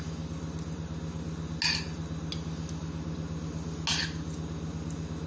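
A metal spoon clinking against the dishes while mango chunks are scooped from a ceramic bowl into a glass baking dish: two clear clinks about two and four seconds in, with a fainter tap between. A steady low hum runs underneath.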